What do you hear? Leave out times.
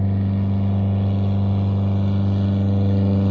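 Piston-engine propeller airplane running at high power for takeoff.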